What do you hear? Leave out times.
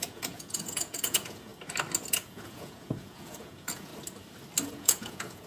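Irregular metallic clicks, clinks and knocks of an adjustable wrench and brass plumbing fittings being handled as a filtered mini valve is unscrewed from an under-sink angle stop valve.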